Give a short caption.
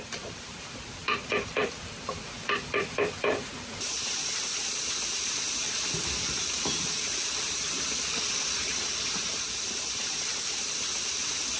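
Three quick runs of sharp, ringing knocks.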